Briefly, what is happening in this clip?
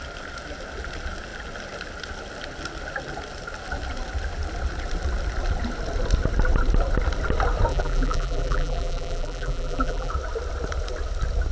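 Underwater ambience picked up by a submerged camera: a muffled low rumble and faint hiss with a thin steady hum.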